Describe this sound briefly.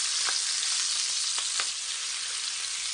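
Salmon steaks shallow-frying in olive oil in a skillet over medium heat: a steady loud sizzle with a few short clicks scattered through.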